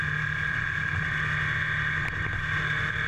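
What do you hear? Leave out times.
Motorcycle engine running at a steady cruising speed, its pitch holding nearly constant, mixed with wind rush and road noise from riding.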